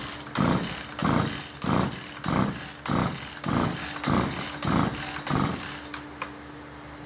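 Husqvarna 440 chainsaw's recoil starter pulled about ten times in quick succession, one pull every two-thirds of a second, stopping about five and a half seconds in. The engine is cranked with a compression gauge in the spark plug hole and does not fire; the gauge reads only 35 psi, the sign of internal engine wear.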